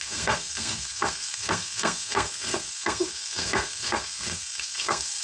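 A kitchen knife chopping cabbage on a cutting board, about two to three sharp chops a second, stopping shortly before the end. Under it, a steady sizzle of onion and carrot frying in a pan.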